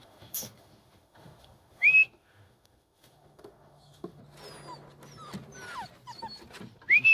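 A person whistles twice, a short rising whistle each time, about two seconds in and again near the end, calling a Presa Canario puppy. Between the whistles come high, thin, wavering whimpers from the puppy.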